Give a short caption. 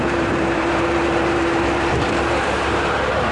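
Inside a moving bus.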